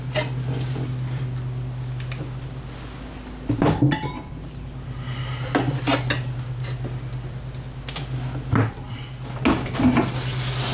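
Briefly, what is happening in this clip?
Steel tire levers clinking and knocking against a motorcycle wheel rim as a front tire is levered onto it, several sharp metal knocks over a steady low hum.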